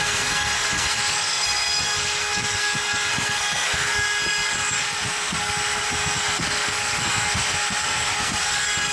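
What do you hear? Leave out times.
X-Carve CNC router's spindle running steadily as its cutter mills a bar clamped on the bed.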